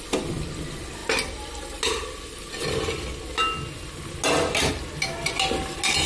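Slotted steel spoon and a metal bowl clinking and scraping against an aluminium pressure cooker as soya chunks are tipped into the tomato masala, over a faint sizzle. A few separate clicks come first, then a quick run of clatters from about four seconds in.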